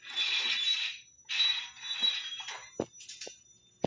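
A dual-layer zebra roller blind being raised by its bead chain. There are two pulls, each about a second of chain and roller noise, then a few light clicks near the end.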